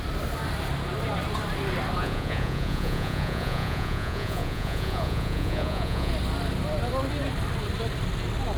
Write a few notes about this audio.
Walking in the Public retail market, lunar New Year, Traffic sound, Bird sounds, Binaural recordings, Sony PCM D100+ Soundman OKM II